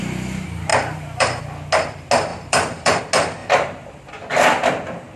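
Hammer blows on metal roofing sheets: about eight sharp knocks at an uneven pace, roughly two a second, then a longer, rougher knock near the end.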